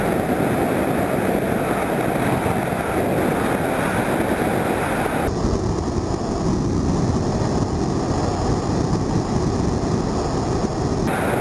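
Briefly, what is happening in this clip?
Steady rush of airflow over the camera on board a Skyhunter 1.8 m RC plane in flight, mixed with the plane's electric motor and propeller running.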